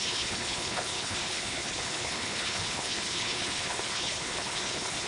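Drained shaggy mane mushroom pieces going into hot butter and onions in a pot: a steady sizzle and hiss that starts as they go in, with a few faint ticks.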